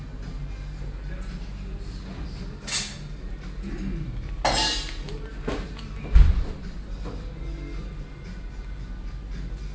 cologne, south, severinsstr, capuccino zubereitung
soundmap koeln/ nrw
capuccino zubereitung beim feinkost italiener auf der severinsstr
28 May 2008